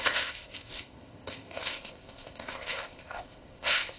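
Small coloured aquarium stones clinking and rattling in short, irregular bursts as they are scooped from a glass bowl and dropped into a small plastic bottle. The loudest rattle comes near the end.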